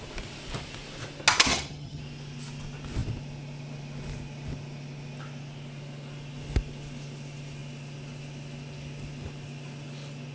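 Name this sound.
kitchen appliance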